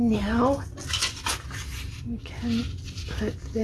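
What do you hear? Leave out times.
Paper collage work: paper rustling and scraping as a glue brush is worked over the paper.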